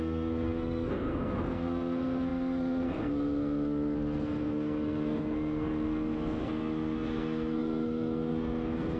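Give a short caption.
Honda CG 160 single-cylinder engine running hard at highway speed under a steady rush of wind and road noise.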